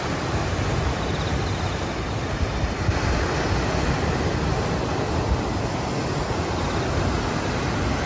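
Sea surf breaking and washing over a rocky shore, a steady roar of noise, with wind buffeting the microphone in low rumbles.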